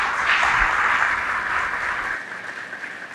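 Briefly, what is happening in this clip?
A seated audience applauding.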